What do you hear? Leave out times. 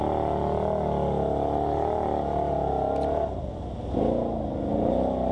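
ATV engine running under throttle, its pitch wavering up and down.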